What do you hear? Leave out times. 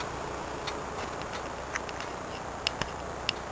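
Floppy disc drive formatting a disc under Acorn DFS: a faint steady running noise with irregular sharp clicks as the head steps from track to track.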